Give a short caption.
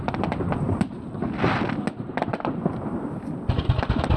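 Aerial fireworks bursting one after another: a near-continuous string of bangs and pops.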